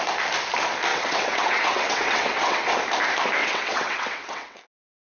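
Audience applauding, many hands clapping together, which cuts off suddenly about four and a half seconds in.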